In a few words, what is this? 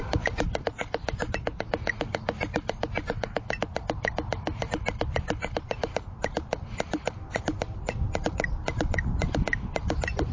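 practice pad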